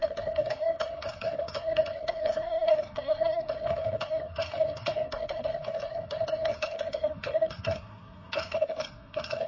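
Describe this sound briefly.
Semi-automatic Morse 'vibro' bug key sending long runs of very rapid dots, heard as a fast-chopped beep of one pitch with the key's clicking, broken by a few short pauses. The speed weight is off its arm, so the dots come at the key's fastest rate.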